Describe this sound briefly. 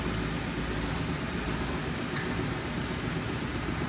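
SCMI Sandya 10 wide belt sander powering up: a click.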